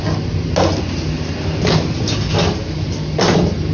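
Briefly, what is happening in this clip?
Sharp clicks and knocks of a TV power circuit board and soldering tools being handled.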